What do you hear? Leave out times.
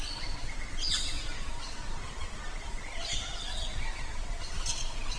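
Pied butcherbirds duetting.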